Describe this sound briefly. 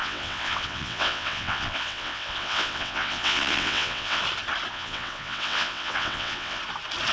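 Water splashing and sloshing in repeated surges as buckets are scooped from a swamped boat's flooded deck and emptied over the side, with wind gusting on the microphone.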